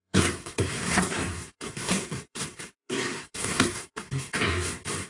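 A cloth scrubbing and rubbing over the plastic drain-filter hatch and its hinged lid on an LG washing machine, in irregular wiping strokes with light knocks of the plastic.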